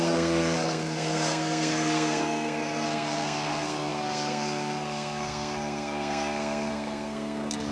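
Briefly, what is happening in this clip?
ZDZ 80 two-stroke petrol engine of a large radio-controlled model biplane (Aero A-34 Kos) in flight, its propeller drone shifting up and down in pitch several times as the throttle changes and the plane passes.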